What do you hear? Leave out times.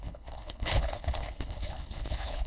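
Plastic wrapping being torn and crinkled as a sealed trading card box is opened, with a few sharp clicks and snaps along the way.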